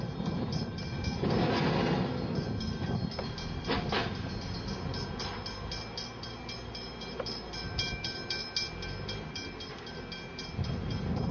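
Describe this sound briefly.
V/Line VLocity diesel multiple unit approaching at speed. It gives a short horn toot.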